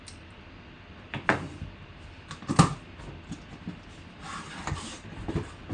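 Cardboard shipping box being opened by hand: flaps pulled back and cardboard rustling and knocking, with a few sharp clicks and taps, the loudest about three seconds in.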